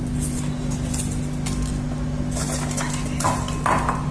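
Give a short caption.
Popped popcorn poured from a plastic dish into a glass bowl: light rustling of the popcorn with scattered clinks and knocks of dish and glass, over a steady low hum. A few knocks come first.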